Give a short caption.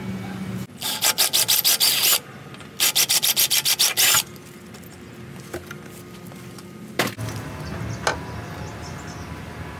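Small hand wrench tightening a nut on a metal fitting of a live-steam model locomotive.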